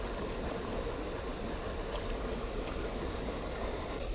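Steady high-pitched insect buzzing that cuts out about two seconds in and comes back near the end, over faint low background noise. A brief knock near the end.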